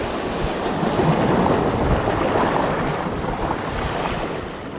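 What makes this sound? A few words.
ocean waves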